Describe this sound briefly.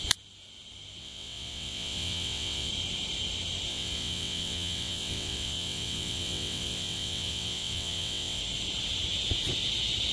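Northern dusk singing cicada (Neotibicen auletes) calling: a steady, unbroken high buzz.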